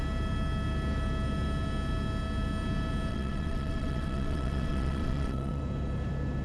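Helicopter in flight heard from inside the cabin: a loud, steady drone with a high whine over it. The tone shifts slightly about five seconds in, when the high whine fades.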